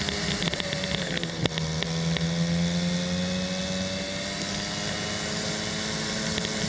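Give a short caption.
Racing go-kart engine heard onboard at speed, its pitch climbing and dropping as the driver accelerates out of corners and lifts into them.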